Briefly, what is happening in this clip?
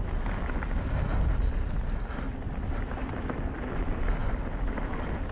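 Mountain bike riding down a dirt flow trail: wind rumbling on the microphone over tyre noise, with a few light clicks and rattles.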